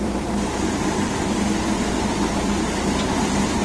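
Mahindra 295 tractor engine running steadily and driving a five-fan paddy thresher, its drum and fans turning with it in a steady hum of constant pitch.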